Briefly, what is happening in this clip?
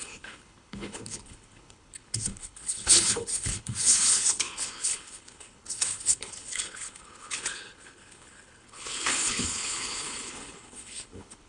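A deck of oracle cards being shuffled by hand: soft papery rustles of cards sliding against each other, mixed with small taps, in a few runs.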